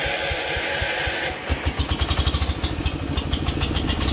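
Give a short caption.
John Deere Variable Speed garden tractor's engine being restarted.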